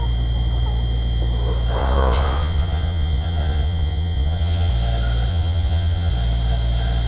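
A steady low hum under a faint, thin airbrush air hiss as paint is sprayed at low pressure. The hiss grows stronger about four and a half seconds in, and there is a brief soft rustle in the middle.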